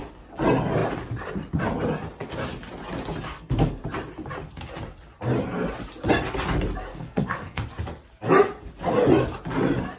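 Six-month-old Vizsla puppy giving excited whines and barks in many short, irregular bursts.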